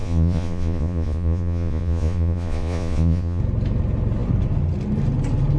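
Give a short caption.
MAZ-206 city bus driving, heard from inside the cabin: a steady engine and road rumble.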